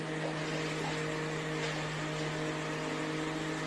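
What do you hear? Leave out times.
Electric mixer grinder running steadily as it grinds paan leaves with a little water into a paste.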